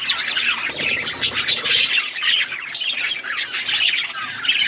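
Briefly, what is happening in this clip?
A flock of budgerigars chattering continuously: a dense, overlapping stream of short, high chirps and warbles from many birds at once.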